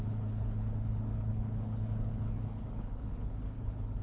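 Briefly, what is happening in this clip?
VW T3 van's engine droning steadily with road noise, heard from inside the cab while driving.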